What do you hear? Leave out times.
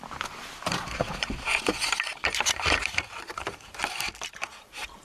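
A Jeep Cherokee's door opened and someone climbing into the seat: an irregular jumble of clunks, knocks and rustling.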